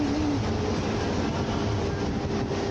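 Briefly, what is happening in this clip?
Interior noise of a bus travelling at speed: a loud, steady mix of engine rumble, road noise and cabin rattle.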